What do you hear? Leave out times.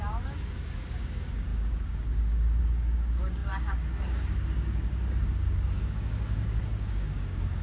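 Engine and road noise heard from inside a moving Hyundai van's cabin.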